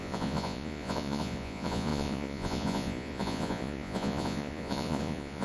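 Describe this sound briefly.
JR Freight EF210 electric locomotive and its container freight train passing at speed.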